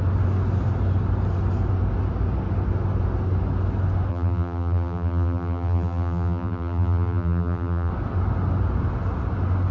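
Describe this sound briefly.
Steady low outdoor rumble, strongest in the deep bass, with no distinct events standing out.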